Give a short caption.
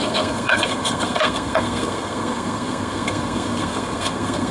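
Small wooden model-boat parts being handled and set onto a wooden hull.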